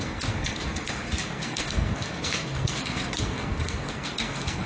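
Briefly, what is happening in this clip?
Many computer keyboards typed on at once by a roomful of typists: a dense, continuous, irregular clatter of keystrokes.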